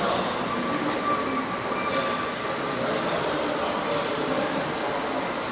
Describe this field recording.
standing on the bridge overlooking the train tracks of the düsseldorf airport train station